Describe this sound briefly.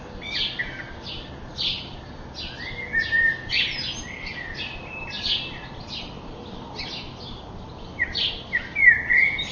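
Birds chirping.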